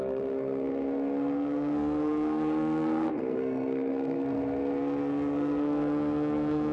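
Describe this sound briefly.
Mini racing motorcycle's engine at full throttle, heard from the rider's helmet camera, revving up through the gears.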